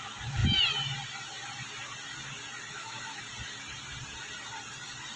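A kitten gives one short, high-pitched mew about half a second in, with a soft low thump at the same moment, over a steady faint background hiss.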